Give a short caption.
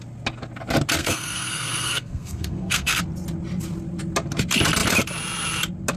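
Metal tool clicks and clinks from work at the Y-axis lead-screw nut under a surface grinder's saddle. A few sharp clatters sound over a low steady hum.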